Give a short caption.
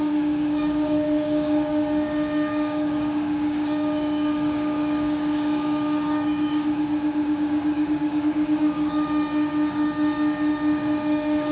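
CNC wood router cutting a sheet of board, its spindle running with a steady, unchanging hum and overtones over the hiss of the cut and dust extraction.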